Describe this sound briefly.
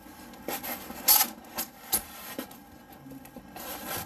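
Rigid foam board panel with a dust-port nozzle plate being slid and pushed into place by hand: irregular rubbing and scraping with scattered knocks and clicks.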